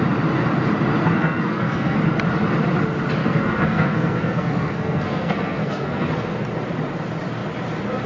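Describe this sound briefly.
An R32 subway train pulls out of the station.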